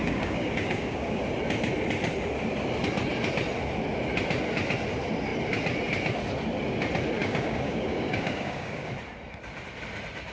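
SEPTA Regional Rail electric train passing close by at speed: a loud steady roar of wheels on rail with clicks over the track. It eases off about three-quarters of the way through as the last car goes by.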